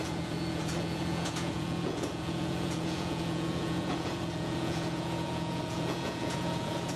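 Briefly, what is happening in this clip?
Diesel railcar running steadily, its engine a constant low drone, with scattered clicks from the wheels over the rails.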